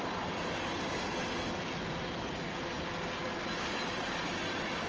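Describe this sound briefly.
Empty iron ore cars of a freight train rolling steadily past, steel wheels rumbling and clattering on the rails, with thin steady ringing tones over the rumble.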